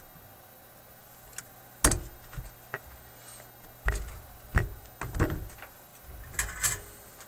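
A handful of sharp knocks and clatters as hand tools are put down and picked up on a wooden workbench beside a radio chassis, over a low steady hum. The loudest knocks come about two seconds in and again near the middle.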